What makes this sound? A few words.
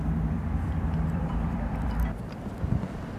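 socket ratchet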